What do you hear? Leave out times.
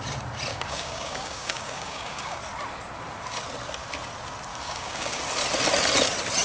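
Axial SCX10 radio-controlled crawler trucks driving down through long grass.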